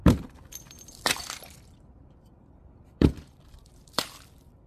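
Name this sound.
glass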